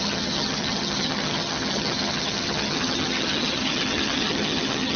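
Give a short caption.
Cockpit noise of a Cessna A-37B Dragonfly's twin J85 turbojets in flight: a loud, steady rush of engine and air with a high whine over a low hum.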